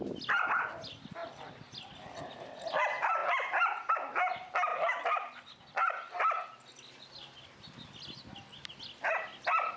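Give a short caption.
Belgian shepherd dogs barking in play, in runs of quick barks broken by short pauses, several runs in a row.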